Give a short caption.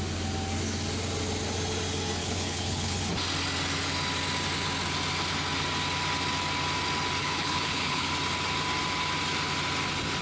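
Heavy truck engine idling steadily with a deep low hum.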